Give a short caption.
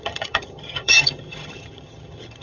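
Metal camping gear clinking and knocking as it is handled and set down: a scattering of light clinks.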